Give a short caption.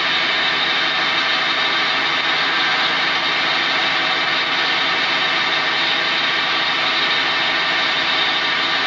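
An engine-driven machine running steadily, a constant drone that does not change in pitch or loudness.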